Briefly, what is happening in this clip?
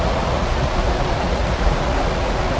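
Steady hiss and low rumble of a gain-boosted 1951 field recording.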